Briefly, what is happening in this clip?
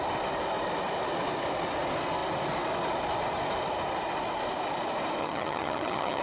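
Wagons of a long stone train rolling past, the steel wheels rumbling and ringing on the rails with steady ringing notes over the noise.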